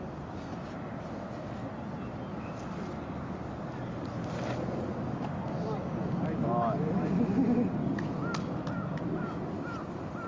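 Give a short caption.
Outdoor ambience of people talking in the background.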